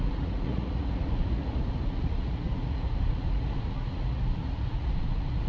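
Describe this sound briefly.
JR East 701-series electric multiple unit running along the line: a steady rumble of wheels on rail and running gear, heard from inside the car.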